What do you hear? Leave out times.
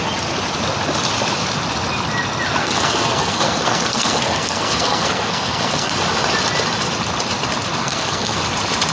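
Steady rush of a flowing stream.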